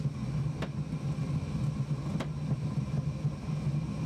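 A steady low drone from a running machine, like an idling motor, with two sharp metallic clicks, about a second in and just past halfway, as tongs knock against the freshly cast bronze pieces in the sand mould.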